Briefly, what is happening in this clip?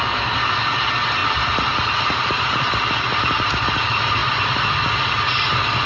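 N scale model diesel locomotives running along the track: a steady electric motor whir with a few light clicks from the wheels on the rails.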